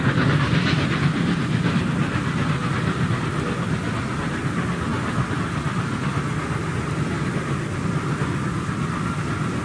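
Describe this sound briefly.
Steam train passing: the DB class 01.10 steam locomotive 01 1066 running with a hiss of steam, and a long train of coaches rolling by with wheels clacking over the rail joints.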